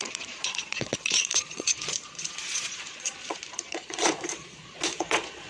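Keys on a lanyard's metal clip jangling and clinking at a scooter's ignition lock as the key is fitted into it, with a few sharp clicks.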